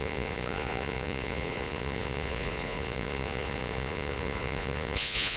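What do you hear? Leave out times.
Steady mechanical shop hum with a few held tones.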